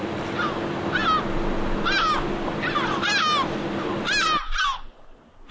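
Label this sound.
bird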